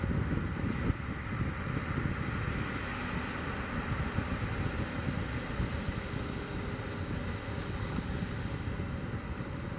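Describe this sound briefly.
Airbus A220-300's Pratt & Whitney PW1500G geared turbofans running at low taxi power, a steady jet hiss with a faint whine, as the airliner taxis past and turns away. Uneven low rumbling of wind on the microphone swells and dips over it.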